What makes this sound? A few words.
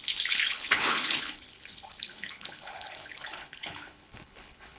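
water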